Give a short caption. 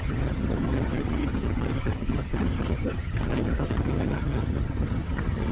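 Kona Process X mountain bike riding fast down rocky dirt singletrack: tyres rumbling over the ground, with constant rattling and frequent sharp knocks from the bike over rocks and roots, and wind noise on the microphone.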